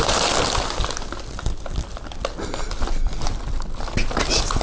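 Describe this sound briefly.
Clear and blue plastic bags crinkling and rustling as they are handled and opened.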